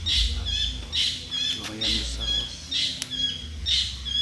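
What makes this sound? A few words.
bird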